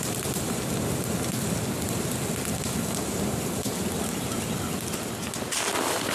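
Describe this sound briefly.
Small wood campfire of sticks and twigs burning with tall flames, crackling with sharp irregular pops over a low steady rush.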